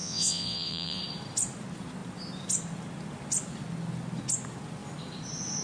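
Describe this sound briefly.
Birdsong ambience.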